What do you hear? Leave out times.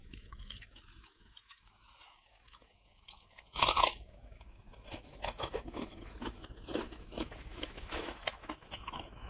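Close-miked chewing and slurping of thin noodles and beef meatballs in spicy broth, with scattered sharp clicks of a metal fork against the bowl and a few louder bursts.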